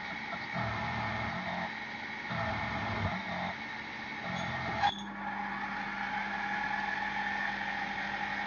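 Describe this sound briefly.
Mini milling machine running with a steady motor whine as an end mill cuts a metal block, with an uneven rumble of cutting that comes and goes.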